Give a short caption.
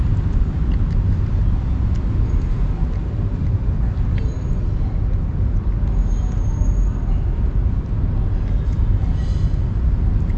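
Steady low rumble of city traffic, with a few faint clicks of a cat chewing wet food.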